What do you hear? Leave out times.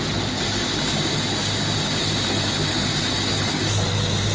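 Pot of water simmering on a stove: a steady hiss over a low hum.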